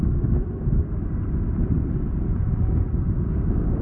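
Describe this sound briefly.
Wind buffeting the microphone of a rider moving on an electric bike: a steady low rush with no engine note.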